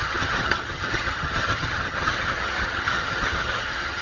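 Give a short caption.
Motorboat under way at sea: a steady rush of water along the hull and wind on the microphone, over the hum of the boat's motor.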